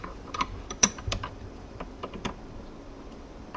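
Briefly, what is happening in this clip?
Irregular light metallic clicks and taps of a seat belt anchor plate and its bolt being handled and threaded in by hand.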